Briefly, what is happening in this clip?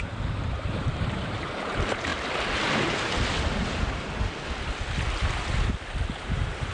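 Sea waves washing over a rocky shore, with wind buffeting the microphone.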